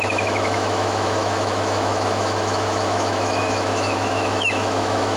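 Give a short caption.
Bird calls.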